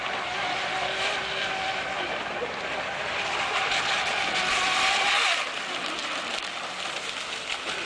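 RC hydroplane with an 8XL brushless motor on a 4S LiPo, running at speed: a steady motor-and-propeller whine under a loud hiss of spray. The sound builds to its loudest about four and a half seconds in, then drops suddenly as the boat comes off the throttle and slows.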